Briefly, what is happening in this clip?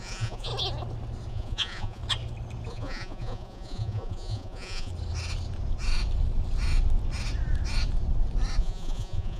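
Birds calling around a backyard feeder: many short chirps and calls scattered throughout.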